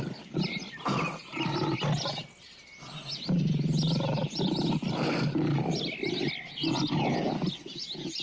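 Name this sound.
lion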